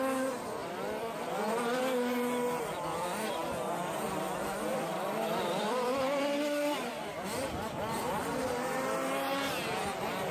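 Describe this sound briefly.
Radio-controlled short course trucks racing, their motors whining and rising and falling in pitch again and again as they speed up and slow down around the track.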